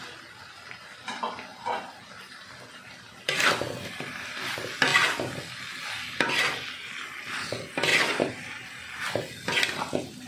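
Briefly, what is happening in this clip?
Metal spatula scraping and knocking against a metal wok, stir-frying bitter melon in chili spice paste, over the sizzle of frying.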